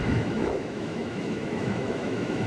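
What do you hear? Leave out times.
KRL commuter electric multiple unit rolling slowly past along the station platform: a steady rumble of wheels on the rails and running gear, with a faint high whine over it.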